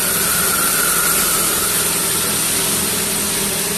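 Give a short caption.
Steady electrical hum with an even hiss from a TIG welding setup, unchanged whether the arc is lit or not.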